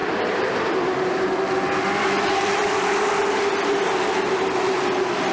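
A pack of late model stock cars' V8 engines running hard as the field streams past, many engines overlapping in one loud, steady drone that edges up a little in pitch.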